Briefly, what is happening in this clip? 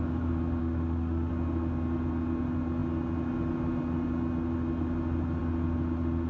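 Steady cabin drone of a Boeing 737-700's CFM56-7B turbofan engines in flight, heard from a seat over the wing, with a deep hum and a few steady humming tones that hold unchanged throughout.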